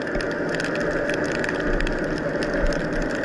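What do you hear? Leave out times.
Steady motor hum heard underwater: a constant mid-pitched tone over a crackling hiss.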